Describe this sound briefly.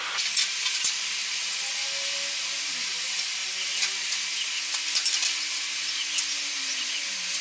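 Arc welding on a steel-tube frame.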